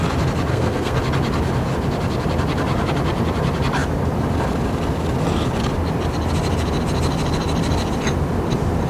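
Fine steel wool scrubbing light surface rust off a small steel part of a replica 1851 Navy revolver: faint, quick scratching strokes, with a couple of small clicks.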